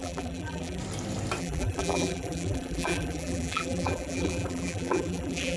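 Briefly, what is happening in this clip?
Chicken pieces in thick sauce sizzling faintly in a pan while a kitchen spatula scrapes and knocks against the pan and plate as they are dished out: about half a dozen sharp knocks.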